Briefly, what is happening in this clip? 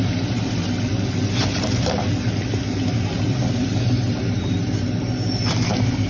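Steady low hum of a kitchen fan motor under a light hiss, with a few faint clicks.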